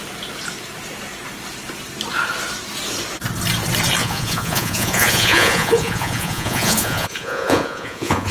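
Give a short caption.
Kitchen tap running into a stainless-steel sink, a steady splashing of water as a man cups it in his hand to rinse his mouth.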